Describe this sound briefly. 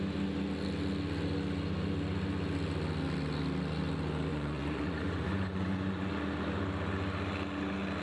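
John Deere 1025R compact tractor's three-cylinder diesel running steadily at working speed, with the mower deck and leaf-collection bagger running as it mows up leaves.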